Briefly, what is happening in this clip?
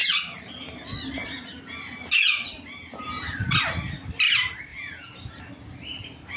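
Alexandrine parakeets calling.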